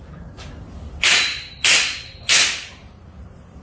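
A large flat steel ring struck three times, about two-thirds of a second apart: each a sharp metallic crack that dies away in about half a second, with a faint high ring carrying between the strikes.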